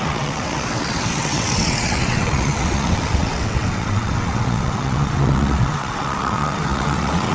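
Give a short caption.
City street traffic: road vehicles passing one after another in a steady stream.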